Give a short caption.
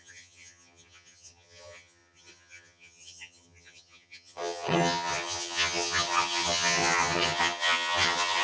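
Tap water running into a steel sink while raw chicken pieces are rinsed by hand in a steel bowl.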